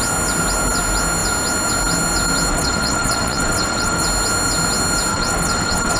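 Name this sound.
ultrasonic transducer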